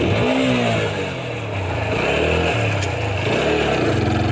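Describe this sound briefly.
Motorcycle engine running steadily under way.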